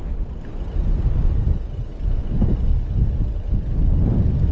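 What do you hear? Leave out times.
Riding noise from a moving bicycle.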